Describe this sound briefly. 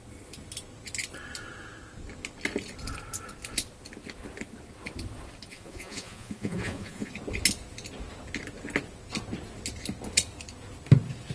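Scattered light clicks and rattles of handling.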